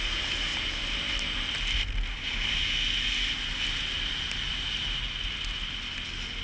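Can-Am Renegade 570 ATV's V-twin engine running steadily while riding at speed, with wind rushing over a helmet-mounted camera's microphone.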